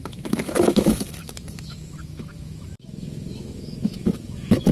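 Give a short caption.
Sharp taps and knocks on a cardboard box trap.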